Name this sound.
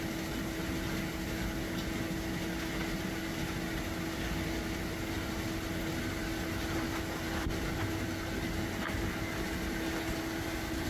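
hum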